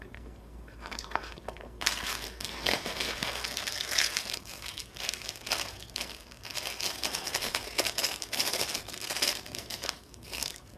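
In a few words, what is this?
plastic packet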